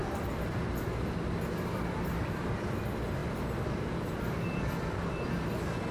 This recording was taken in the heart of the Trenton Transit Center on a balmy Friday evening.
Trenton, NJ, USA, 18 October 2013